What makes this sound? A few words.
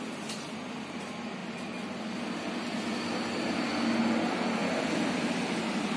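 motor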